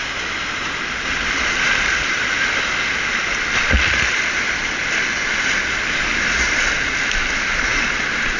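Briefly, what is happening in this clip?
Whitewater rapids rushing around a kayak, with paddle strokes and waves splashing over the bow.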